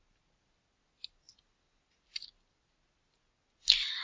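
A few faint, sharp clicks in an otherwise quiet room: one about a second in, a lighter one just after, and a short cluster a little past the halfway point.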